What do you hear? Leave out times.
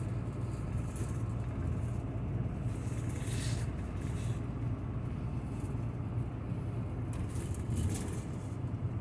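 Route bus in motion, heard from inside the cabin.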